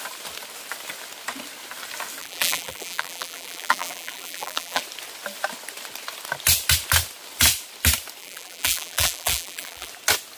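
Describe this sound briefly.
Sharp knocks and cracks of wood as a machete hacks at sticks and brush in dry leaf litter.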